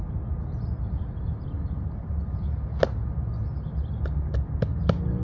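Outdoor background with a steady low rumble, broken by one sharp click about two and a half seconds in and a quick run of four light clicks a second later.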